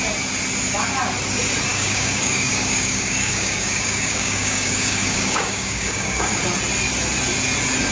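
Steady workshop machinery noise: a constant low hum under an even hiss, unchanging throughout.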